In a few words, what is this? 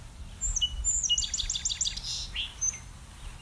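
bird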